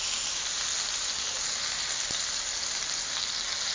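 Skewered cream-marinated chicken pieces (malai boti) sizzling on a hot, oiled ridged grill pan: a steady, high hiss.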